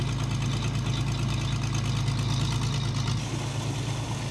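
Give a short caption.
An engine drones steadily at a constant speed: the suction dredge's pump engine driving mud slurry ashore through a hose.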